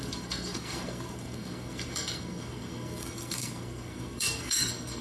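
A spoon clinking lightly against a bowl during a meal, with scattered soft taps and two sharper clinks near the end, over a steady low hum.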